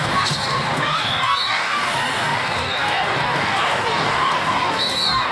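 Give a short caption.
Echoing hubbub of a large sports hall during indoor volleyball play: many voices of players and spectators, volleyballs being struck and bouncing, and several short sneaker squeaks on the court floor.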